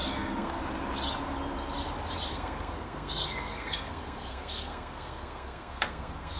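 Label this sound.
bird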